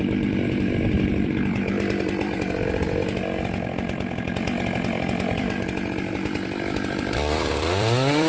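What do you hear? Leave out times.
Gas chainsaw cutting through a box elder burl log, the engine running steadily under load.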